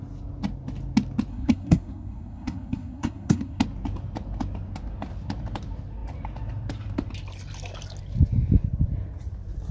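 Naan dough being slapped and patted between the hands to stretch it, a run of sharp irregular pats, with a few duller thumps near the end as the flattened dough is handled into the pit oven.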